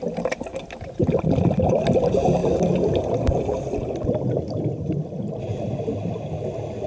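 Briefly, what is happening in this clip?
Underwater scuba breathing.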